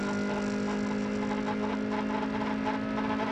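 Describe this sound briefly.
Toyota MR2 race car's four-cylinder engine at high revs on track.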